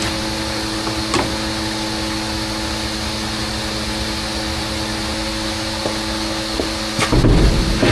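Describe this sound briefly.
Truck batteries being handled and set into a steel battery box. Irregular clunks and knocks come in two spells.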